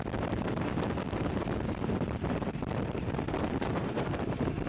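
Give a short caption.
BSA WM20 motorcycle's single-cylinder side-valve engine running under way, mixed with wind and wet-road noise at the handlebars.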